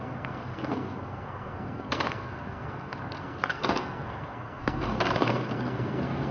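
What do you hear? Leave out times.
Plastic wheels of a child's ride-on toy rolling over an asphalt street, a steady rumbling noise broken by a few sharp knocks.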